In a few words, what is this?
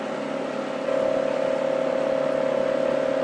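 truck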